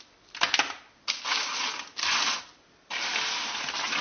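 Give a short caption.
Crunchy baked oat granola clusters crackling and crunching as a hand rummages through and breaks them on a parchment-lined baking tray, in a series of bursts with short pauses between; the crunch is the sign of granola baked to a dark, super-crispy finish.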